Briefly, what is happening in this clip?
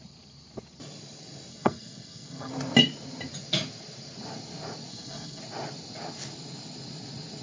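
Steady hiss of a brass gas torch's blue flame as a glass tube is heated and worked in it. Scattered short clicks and taps are heard.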